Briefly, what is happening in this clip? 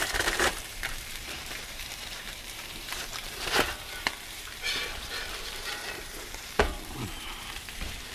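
Chicken wings and a pressed sandwich sizzling on the steel plate of a gas flat-top griddle. A few sharp knocks from a metal spatula on the plate cut through the sizzle.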